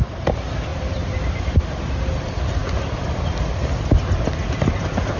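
A few scattered dull thuds, the loudest about one and a half seconds in: a medicine ball hitting the grass after a throw, and feet landing on the lawn.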